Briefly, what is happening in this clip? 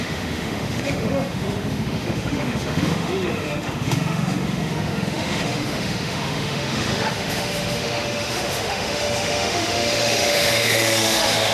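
Busy city street: road traffic passing, with the voices of people walking by.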